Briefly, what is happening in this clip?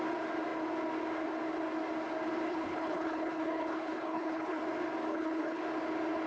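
The machinery of a BC Ferries Salish-class ferry running with a loud, steady hum: one strong low tone with several higher tones above it, unchanging throughout.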